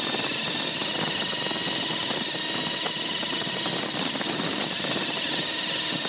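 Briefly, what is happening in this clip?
Small radio-controlled helicopter's motor and rotors running steadily with a loud high whine, heard from the camera on board.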